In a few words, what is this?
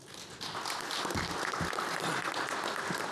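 applause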